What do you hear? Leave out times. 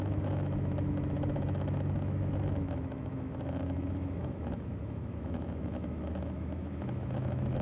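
2003 MCI D4500 coach's Detroit Diesel Series 60 diesel engine, heard from inside the bus.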